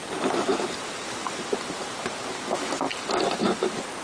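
Light scattered clicks and taps of a small plastic Transformers Scoop toy in its wheel-loader vehicle mode being handled and adjusted, with a few sharper clicks a little past three seconds in.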